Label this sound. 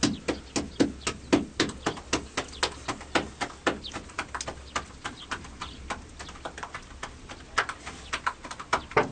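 dough slapping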